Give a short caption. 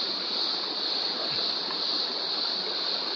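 Shallow, rocky stream babbling over a riffle.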